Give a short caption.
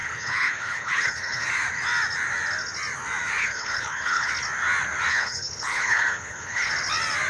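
A dense chorus of many house crows calling over one another.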